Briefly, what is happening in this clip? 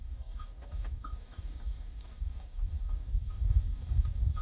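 Sheep flock heard over a steady low rumble.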